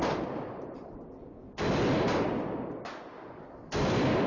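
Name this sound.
rifle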